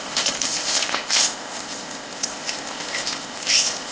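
Trading-card pack wrapper crinkling and tearing as the pack is opened and the cards are pulled out, with scattered rustles and a few sharper crackles.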